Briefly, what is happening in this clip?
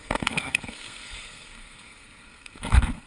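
Sea surf washing over shore rocks in a steady hiss.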